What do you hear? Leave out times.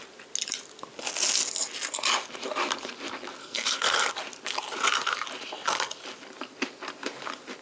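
Close-up crunching and chewing of flaky puff pastry: crisp layers crackle with each bite and chew.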